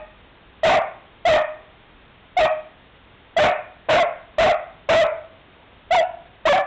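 Young basset hound barking: about ten short, sharp, fairly high barks in uneven runs with brief gaps between them. Demand barking, which the owner takes to be for a Cheez-It treat she won't give him.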